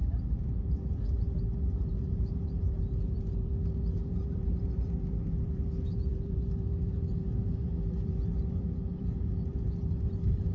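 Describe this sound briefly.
Steady rumble of engine and airflow noise inside an Airbus A320 cabin, heard from a window seat.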